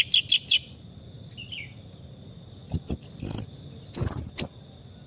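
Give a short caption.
Orange-headed thrush (anis merah) singing.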